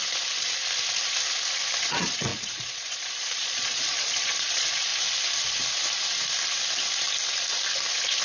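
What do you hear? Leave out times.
Sugar-cured pork tocino sizzling steadily as it fries in a little oil, after its braising water has cooked off. Tongs knock sharply against the pan a few times as the slices are turned.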